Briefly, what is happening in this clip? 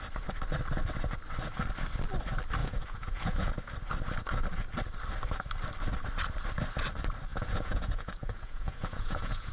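Mountain bike descending a forest dirt trail at speed: wind buffeting the microphone and tyres rumbling over the ground, with frequent knocks and rattles from the bike as it hits roots and bumps.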